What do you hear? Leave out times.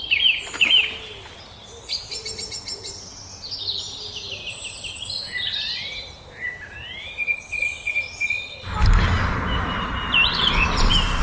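Songbirds calling and singing with short chirps and trills.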